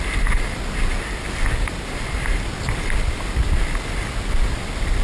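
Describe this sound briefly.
Footsteps and tall dry grass brushing against legs and gear as a player pushes through a field, with irregular surges of rustling and a few scattered sharp clicks.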